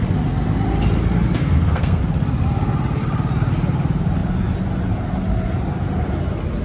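Roadside traffic: motor vehicle engines running steadily, with a few sharp clicks between a half and one and a half seconds in.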